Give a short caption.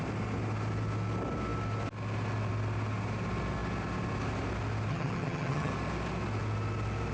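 Boat engines running with a steady low drone, under a rush of wind and water noise.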